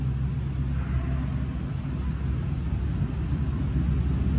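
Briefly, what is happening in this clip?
A steady low engine rumble, like a motor vehicle running nearby, with a constant high-pitched buzz above it.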